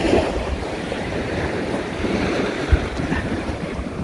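Sea surf washing steadily on a pebble beach, with wind now and then rumbling on the microphone.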